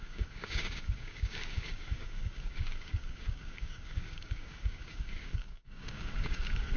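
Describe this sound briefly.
Mountain bike ridden over a bumpy dirt track: tyres rumbling on the ground and the bike rattling over ruts, with wind on the microphone.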